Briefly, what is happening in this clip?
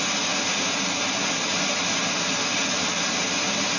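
Test noise played through a loudspeaker.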